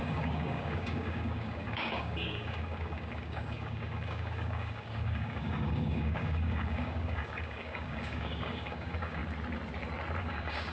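Pan of snake-gourd kootu simmering on a gas stove: a steady low rumble with a bubbling hiss. There is a single click about one and a half seconds in and a few sharp metal clanks near the end.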